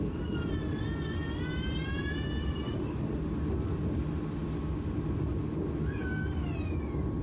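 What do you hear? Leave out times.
Steady low rumble inside a Vande Bharat Express coach. Over it come two high cries with a wavering pitch.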